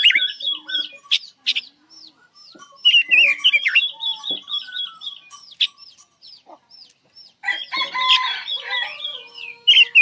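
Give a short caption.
Caged red-billed leiothrix singing as a trap decoy, in repeated phrases of fast warbling and high trills.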